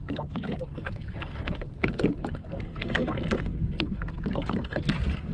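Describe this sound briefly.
Small waves slapping against the hull of a jetski, irregular sharp slaps over a steady low hum.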